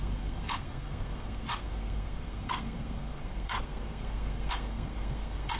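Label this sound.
clock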